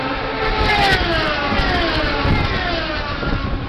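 Several Indy cars' 3.5-litre Honda V8 engines passing at racing speed, the pitch of each dropping as it goes by, over the steady din of a crowded speedway.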